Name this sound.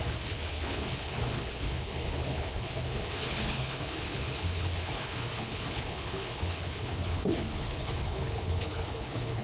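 sizzling bacon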